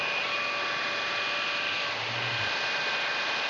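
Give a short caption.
Electric heat gun running: a steady rush of blown air with a constant fan-motor whine.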